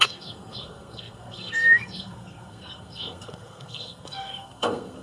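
Female rose-ringed parakeet giving three quick squawky calls at the start, then a short rising whistle about one and a half seconds in. Faint bird chirps go on underneath, and there is a single sharp click near the end.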